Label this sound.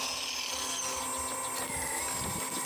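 hydraulic pump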